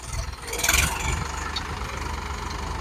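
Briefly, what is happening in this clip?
Farmtrac 60 tractor's diesel engine running under load as it pulls a disc harrow through soil.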